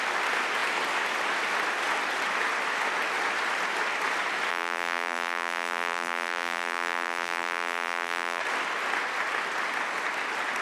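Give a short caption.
Large audience applauding steadily.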